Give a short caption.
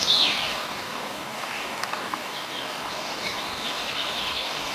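Songbirds singing outdoors over a steady background hiss.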